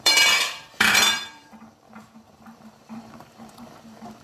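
Two loud, ringing metal clanks on an aluminium cooking pot, less than a second apart, as the pot and its lid are handled; after them, milk and carrots simmer faintly in the pot.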